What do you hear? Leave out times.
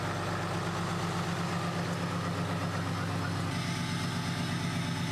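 Diesel pickup truck engines idling steadily, with the sound changing abruptly several times as one clip follows another.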